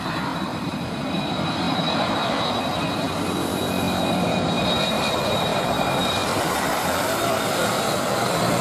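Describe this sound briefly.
Boeing 767 freighter on final approach with gear down.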